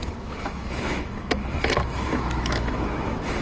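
Scattered metallic clicks and knocks from fiddling an air-hose nozzle onto a motorcycle's rear tyre valve, over a low steady hum.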